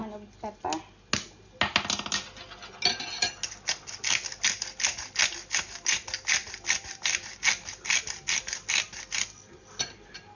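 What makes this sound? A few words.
spoon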